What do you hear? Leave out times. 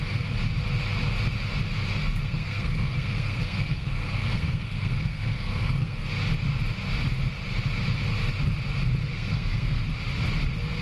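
Racing powerboat's engines running at high speed, heard from the boat's own deck, with heavy wind buffeting on the microphone.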